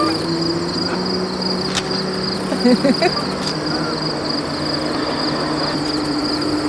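Field insects trilling steadily over the low, even hum of a distant motor. A few short, louder chirps sound about three seconds in.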